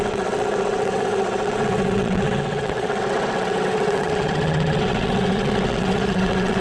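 Small boat's engine idling steadily, swelling slightly a couple of times.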